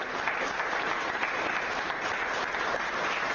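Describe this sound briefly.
Council members and audience applauding steadily, a dense sustained clapping that greets the announcement of the mayoral election result.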